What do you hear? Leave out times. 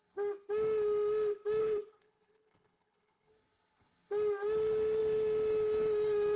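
Norfolk and Western #475's steam whistle blowing a series of long and short blasts at one steady pitch, opening with a loud hiss of steam.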